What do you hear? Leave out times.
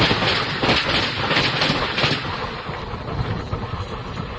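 Coaches of an Indian passenger train rushing past at track level, their wheels clattering rhythmically over the rails.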